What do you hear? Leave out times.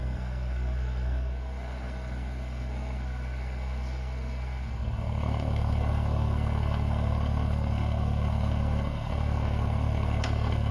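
Kubota BX2822A compact tractor's diesel engine running steadily.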